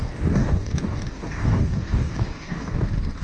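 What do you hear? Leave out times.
Wind buffeting the action camera's microphone over the rumble and rattle of a mountain bike rolling on a dirt singletrack, with a few sharp clicks and knocks along the way.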